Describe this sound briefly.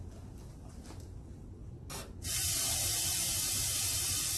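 Light clicks and rustles of a plastic bag being handled on a glass beaker.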